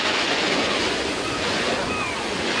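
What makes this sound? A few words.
surf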